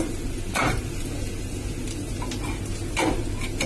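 Steel plate knocking against the gas stove's metal grate as it is handled: two sharp clicks about two and a half seconds apart, with a few lighter ticks, over a faint steady frying hiss.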